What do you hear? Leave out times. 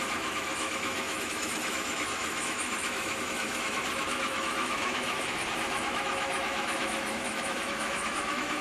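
Two-colour POF heat-shrink film printing machine running.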